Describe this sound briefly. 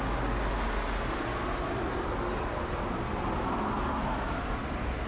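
A steady rushing noise that slowly eases a little in loudness.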